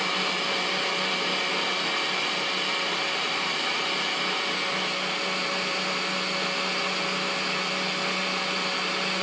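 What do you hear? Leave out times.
NutriBullet blender motor blending soaked oats with water.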